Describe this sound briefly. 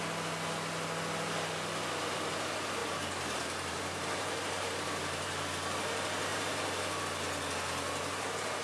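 1950s Massey Ferguson tractor's engine running steadily as the tractor is maneuvered, its low note shifting a few times along the way.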